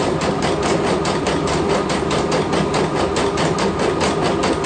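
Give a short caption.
CNY portable computerized embroidery machine stitching a design, its needle clattering at a rapid, even rhythm.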